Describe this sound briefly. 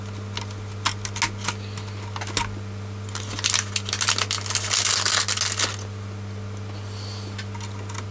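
Small clicks and taps of hands working among the lamp holders of an open radio chassis while small bulbs are fitted.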